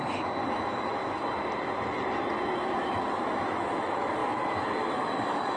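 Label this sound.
tram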